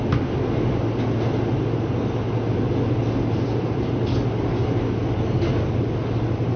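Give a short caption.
Inside an R160 subway car as it runs: a steady rumble from the train with scattered sharp wheel clicks.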